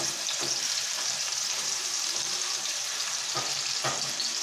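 Marinated chicken breast steaks sizzling steadily in hot oil in a frying pan over medium heat, with two light knocks near the end.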